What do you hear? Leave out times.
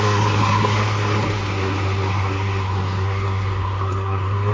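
JCB 3DX backhoe loader's diesel engine running under load.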